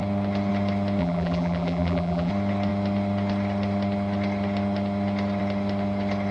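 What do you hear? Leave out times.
Chinese mini lathe running with its chuck turning, a steady motor hum.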